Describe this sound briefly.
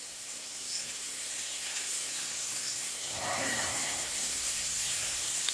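A sleeping Asian elephant snoring.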